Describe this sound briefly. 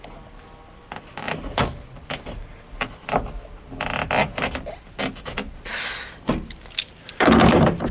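Hand work on a ribbed metal brace and its bolt: scattered sharp clicks and knocks of metal on metal and on the cabin wall.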